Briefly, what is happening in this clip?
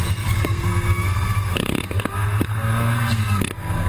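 Supercharged G60 engine of a Mk II Volkswagen Golf GTI race car, heard from inside the cabin at racing speed. Its note rises and falls again and again as it is driven hard through the corners and gears.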